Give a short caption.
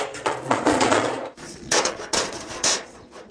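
Steel door frame and corrugated sheet clanking and rattling as the panel is handled onto trestles.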